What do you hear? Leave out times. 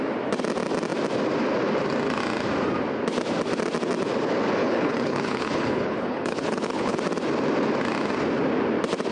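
Professional fireworks display: a continuous, dense barrage of aerial shell bursts and crackling, the bangs following one another with no pause.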